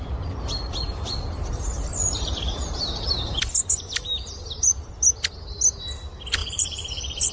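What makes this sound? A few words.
bird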